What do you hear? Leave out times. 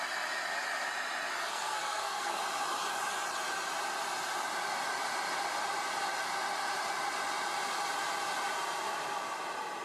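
A loud electric machine motor running steadily.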